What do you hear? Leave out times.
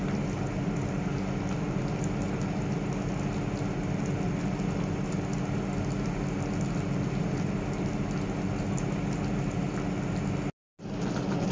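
Cream sauce simmering in a frying pan over a steady hum.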